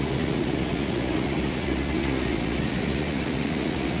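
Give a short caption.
Long Island Rail Road M7 electric train pulling slowly into an underground station, a steady low rumble of wheels on rail.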